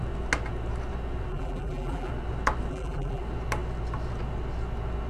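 Three sharp plastic clicks, spread over a few seconds, as a small wire-harness connector is worked loose from a circuit board inside an ATM. A steady low hum runs underneath.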